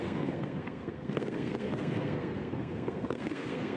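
Fireworks display going off continuously: a dense run of crackles, pops and bangs with barely a gap between them, easing slightly near the end.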